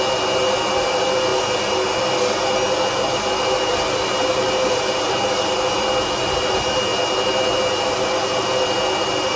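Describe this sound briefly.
A few knocks.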